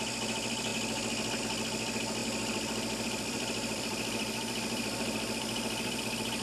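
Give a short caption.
Milling machine running with an end mill taking a side cut along a T-slot shoulder in a metal plate: a steady machine hum with cutting noise.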